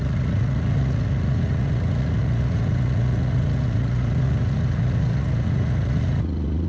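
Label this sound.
outboard motor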